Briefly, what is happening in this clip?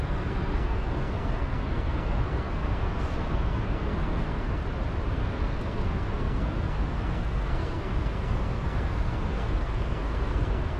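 Steady rushing roar of the distant Iguazu waterfalls, mixed with a deep wind rumble on the microphone.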